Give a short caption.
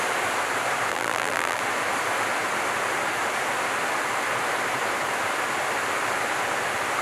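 A steady, even rushing noise throughout.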